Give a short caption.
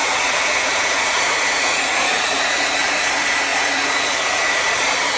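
Handheld hot-air dryer blowing steadily, a rushing of air with a thin high whine, drying freshly applied chalk paste.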